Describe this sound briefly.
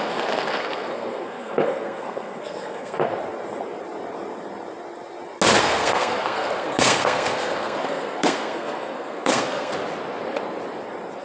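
Aerial firework shells bursting.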